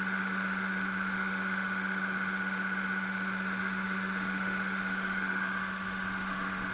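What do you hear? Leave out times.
MEP-005A 30 kW diesel generator set running at steady speed with a constant hum.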